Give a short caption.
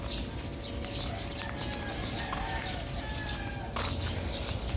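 Birds calling in short bursts over a low steady rumble, with scattered clicks.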